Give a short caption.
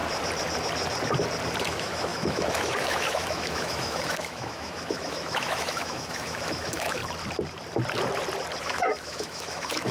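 Rowing boat under oars on calm sea: water sloshing and splashing against the hull and oar blades, with scattered irregular knocks.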